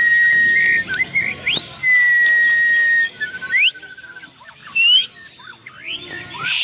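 Shama (murai batu) singing: two long, steady, clear whistles of about a second each, then quick rising and falling notes and a lower trill, with a short harsh burst near the end.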